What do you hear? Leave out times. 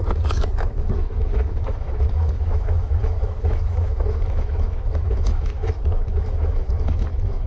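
Wind buffeting a bike-mounted action camera on a rough dirt trail descent: a constant deep rumble, with frequent knocks and rattles as the bike jolts over the ground.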